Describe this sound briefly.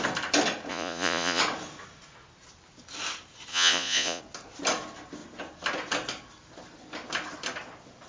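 Hydraulic bottle jack being pumped by its steel handle under a garden tractor.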